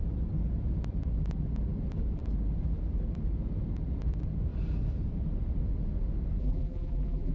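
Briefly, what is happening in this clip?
Steady low rumble inside the cabin of an Airbus A320-family airliner as it taxis, its jet engines running and its wheels rolling.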